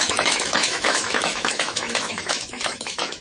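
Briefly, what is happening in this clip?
Audience applauding.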